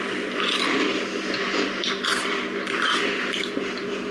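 People chewing crisp Japanese crackers: irregular crunches as the crackers are bitten and broken up in the mouth.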